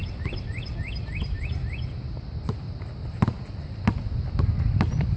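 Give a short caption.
A basketball bouncing on an outdoor asphalt court, with irregular thuds and scuffs of players' footsteps.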